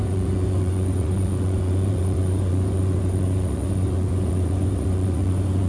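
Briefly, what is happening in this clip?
Cabin noise of a Cessna 208 Grand Caravan in cruise: its single Pratt & Whitney PT6A turboprop engine and propeller make a steady, loud, low drone, with a thin steady high whine above it.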